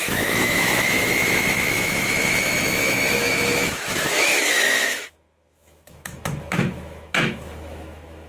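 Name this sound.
drill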